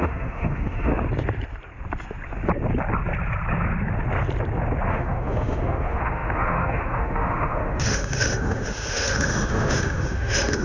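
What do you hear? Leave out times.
Wind buffeting a helmet-camera microphone, with rough sea water sloshing and splashing against a capsized dinghy's hull.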